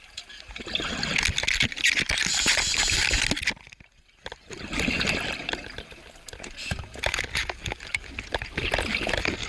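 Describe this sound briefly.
Scuba diver breathing through a regulator underwater.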